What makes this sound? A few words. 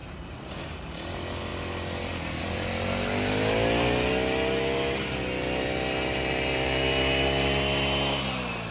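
engine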